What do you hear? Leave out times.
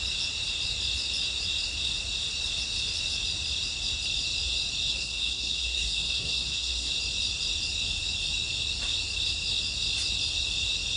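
Night chorus of crickets and other insects: a steady high trill, with another insect chirping in short repeated bursts over it, and a low rumble underneath.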